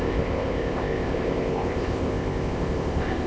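Tokyu 5050 series commuter train running underground, heard from inside the car: a steady, even rumble of wheels on rail and running gear.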